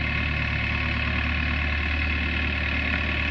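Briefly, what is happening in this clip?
Diesel engine of a Faresin 6.25 telehandler running and revving up and down as it works.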